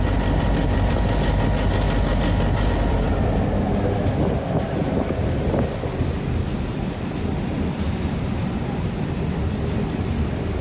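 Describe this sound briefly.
EMD diesel-electric locomotive engine running under load as the train gets moving.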